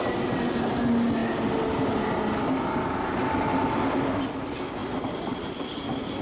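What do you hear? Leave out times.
Electric metro train of the CBTU Belo Horizonte line passing close by on a curve, its wheels running on the rails with several steady whining tones that drift up and down in pitch.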